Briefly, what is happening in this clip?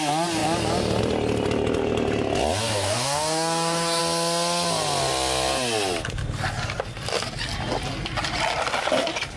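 Chainsaw cutting into the crown of a felled coconut palm. The engine speed rises and falls again and again as the chain bites into the fibrous stem and eases off, with a few steadier stretches at full speed.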